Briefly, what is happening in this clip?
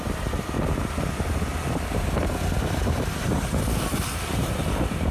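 Road noise from riding in a moving vehicle: a steady engine and tyre rumble with irregular low buffeting, typical of wind on the microphone.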